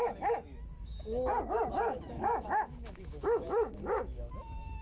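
Puppies yapping: repeated short, high-pitched barks coming in quick runs of two to four.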